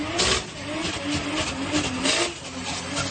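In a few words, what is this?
car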